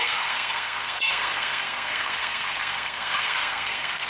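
Ackee, vegetables and baked beans sizzling in a metal pot as they are stirred together, with one sharp knock of the stirring utensil against the pot about a second in.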